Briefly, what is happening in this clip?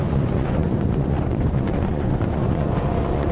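Four-cylinder stock car race engine running hard, heard onboard the car. Its pitch rises and falls as it laps, over heavy wind and road noise.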